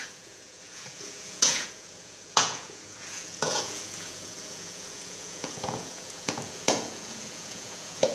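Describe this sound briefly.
Eggplant and minced pork sizzling steadily in a wok.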